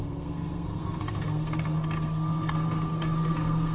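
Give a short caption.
Towboat engine throttling up hard to pull a wakeboarder out of the water.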